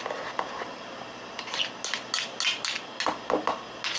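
A spoon clinking and scraping against a small bowl while stirring a thick gochujang sauce, in quick irregular taps that grow busier about two seconds in.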